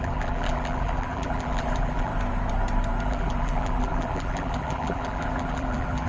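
Motorboat engine running steadily under a constant rushing noise.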